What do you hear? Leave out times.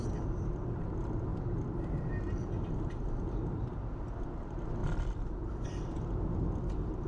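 Steady road and engine rumble heard from inside a car's cabin while driving at expressway speed.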